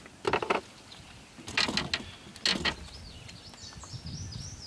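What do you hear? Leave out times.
Knocks and rattles of a landing net and a large flathead catfish being handled on a boat deck as the fish is lifted out of the net. There are several separate knocks.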